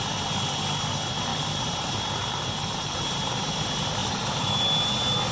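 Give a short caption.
MBB Bo 105 helicopter running on the ground with its twin Allison 250 turboshaft engines and four-blade main rotor turning: a steady low rotor beat under a high turbine whine.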